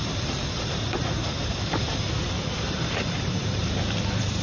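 Steady outdoor background hiss with three short, sharp clicks or snaps spread over a few seconds.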